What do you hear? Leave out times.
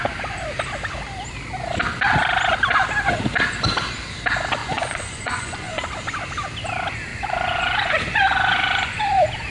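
Turkey calling.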